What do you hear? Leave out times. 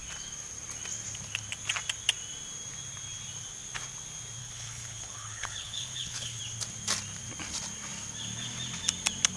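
A steady chorus of insects such as crickets or cicadas.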